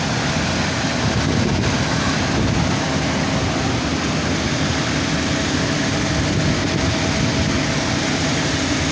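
A running machine giving a steady low hum with a faint constant tone.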